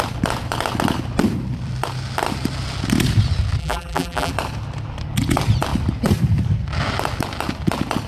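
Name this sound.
fireworks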